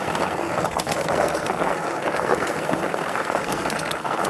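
Fat tyres of an electric mountain bike rolling over loose, sandy gravel: a steady quiet crunching hiss with scattered small clicks.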